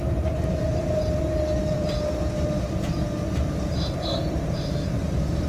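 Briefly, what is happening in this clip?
Freight train running at steady speed, heard from the locomotive cab: a constant low rumble of the wheels on the rails with two steady whining tones from the drive that drift slightly in pitch, and faint scattered clicks.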